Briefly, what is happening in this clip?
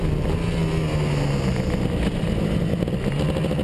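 Kawasaki 150 RR's two-stroke single-cylinder engine running under way, its pitch rising and falling as the throttle is worked through the bends.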